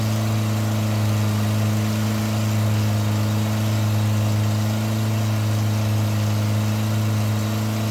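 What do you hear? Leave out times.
Long-tail boat's large automotive engine running at a steady speed through its bare upright exhaust pipe, a loud low even note that holds its pitch, over the hiss of water rushing past the hull.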